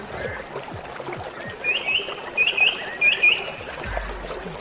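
A small bird chirping in three quick pairs of short notes from about two seconds in, over a steady trickling hiss.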